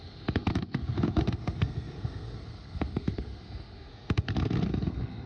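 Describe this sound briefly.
Aerial fireworks display: many sharp bangs and crackles in quick clusters, over deep booms from the shell bursts.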